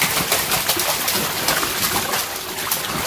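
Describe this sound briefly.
Water splashing and slapping in a small inflatable paddling pool as a toddler beats the surface with his hands and kicks, many quick irregular splashes.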